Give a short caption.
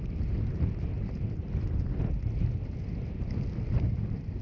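Steady low rumble of a car driving, with wind buffeting the microphone.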